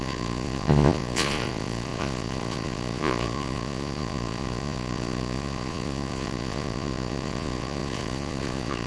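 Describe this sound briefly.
Kitchen handling: a few short knocks and clunks of pots, lids and plastic containers being moved.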